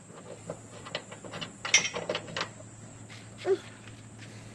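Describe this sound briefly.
Scattered clicks and knocks of a plastic towing mirror and its mounting hardware being handled and worked with a screwdriver on a car door.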